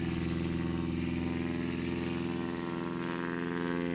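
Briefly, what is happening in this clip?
Single-engine light aircraft's piston engine and propeller running at full takeoff power, a steady loud drone.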